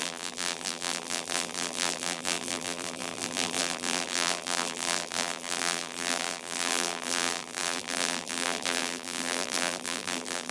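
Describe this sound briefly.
Side grinder with a 100-grit sanding disc cutting into foam.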